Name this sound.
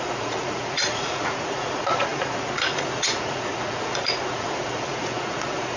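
pen press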